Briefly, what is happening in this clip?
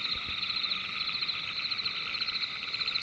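Steady night chorus of many small calling animals: a continuous fast-pulsing trill in several high-pitched bands, fairly faint.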